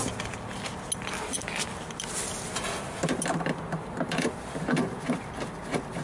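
A hand working at the yaw rate sensor's mounting in a cramped carpeted compartment: scattered light clicks and knocks with fabric rustling, busier in the second half.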